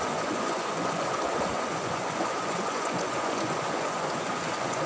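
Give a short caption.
Fast-flowing stream water rushing steadily over rocks.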